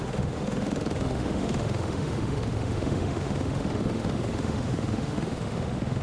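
V-22 Osprey tiltrotor aircraft taking off from a ship's flight deck, its rotors and engines giving a steady, loud helicopter-like rotor noise.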